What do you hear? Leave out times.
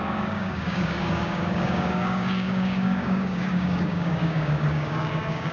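Engines of several classic racing cars running hard on a circuit straight, their overlapping engine notes rising and falling as the cars accelerate and pass.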